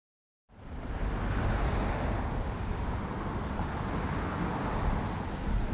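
Steady road traffic rumble, cutting in abruptly under a second in after silence.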